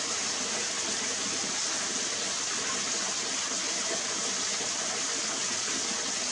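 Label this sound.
stream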